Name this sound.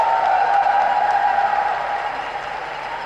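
applause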